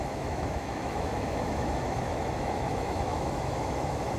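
Passenger coaches of a Thai State Railway rapid train rolling past close by along the platform: a loud, steady rumble of wheels on rail.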